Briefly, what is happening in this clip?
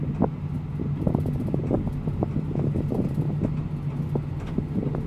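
A car driving, heard from inside the cabin: a steady low engine and road hum, with frequent small irregular clicks and rattles over it.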